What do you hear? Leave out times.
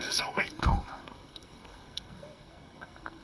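Soft whispering close to the microphone in a small room, among scattered small clicks and knocks.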